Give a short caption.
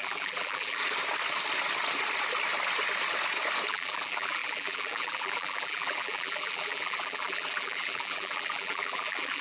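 Water pouring down a cascade: a steady, even rush of falling and running water with no breaks or changes.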